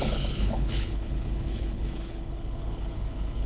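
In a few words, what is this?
breathing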